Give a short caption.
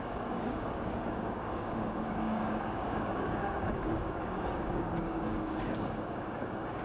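EGT6 "Typ Braunschweig" tram running along the track, heard from inside the driver's cab: a steady rumble of wheels on rails with a hum.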